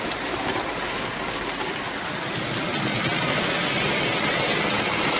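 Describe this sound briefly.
Model train running along the track.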